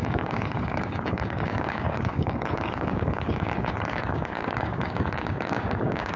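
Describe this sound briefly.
Fireworks display: a dense, continuous barrage of bangs and crackling with no pause between bursts.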